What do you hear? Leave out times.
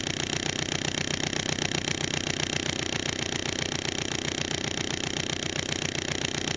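Land Rover Series III engine idling steadily while the vehicle stands still.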